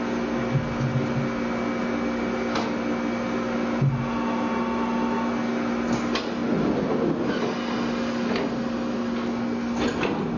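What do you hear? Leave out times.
Steady electrical hum of the auxiliary equipment in the cab of a Shin-Keisei 500-series nose-suspended-motor electric train standing at a signal, with a few sharp clicks.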